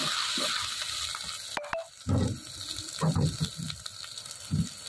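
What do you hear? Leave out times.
Onion-tomato masala sizzling as it fries in a clay pot, stirred with a wooden spoon.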